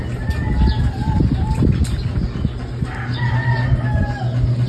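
A rooster crowing twice, each crow a drawn-out call about a second long, over a steady low hum.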